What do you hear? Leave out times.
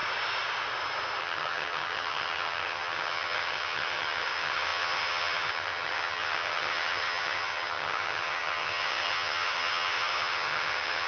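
Boeing 747 jet engines running at takeoff power during the takeoff run: a loud, steady rush of noise with two high steady whining tones over it.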